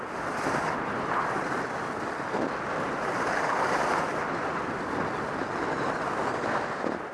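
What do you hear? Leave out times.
Wind rushing over a helmet-mounted camera's microphone during a fast ski run, mixed with the scraping hiss of Head Kore 99 skis on hard-packed snow.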